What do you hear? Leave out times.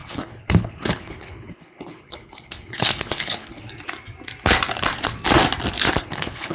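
Foil wrappers of 2014 Panini Prestige football card packs crinkling and tearing open, with trading cards rustling and sliding in the hands.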